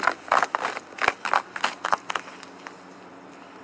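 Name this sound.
footsteps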